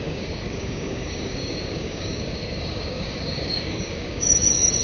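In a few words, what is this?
train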